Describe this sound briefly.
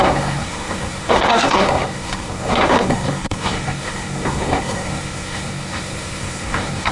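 Narrow-gauge steam locomotive heard from its own cab while moving slowly: a steady running noise with irregular chuffs and clanks.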